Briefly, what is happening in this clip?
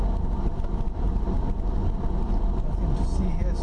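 Steady low rumble of a car driving on an unpaved dirt road, heard from inside the cabin: engine and tyre noise.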